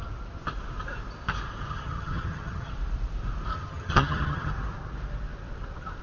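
Basketball impacts during shooting practice: a few sharp knocks and one louder thump about three and a half seconds in, over a steady background hum.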